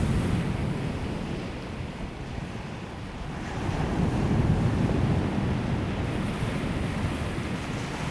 南田村, Daren Township - Sound of the waves
Sound of the waves, The weather is very hot
Zoom H2n MS +XY